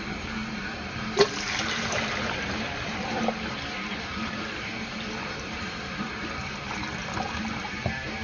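Water poured into the reservoir of a Sunbeam drip coffee maker: a sharp knock about a second in, then a steady pour.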